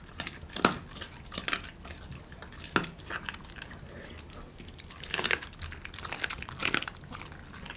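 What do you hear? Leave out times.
A Doberman chewing raw meat: irregular wet bites and sharp crunches as her jaws work a piece of raw chicken, with no steady rhythm.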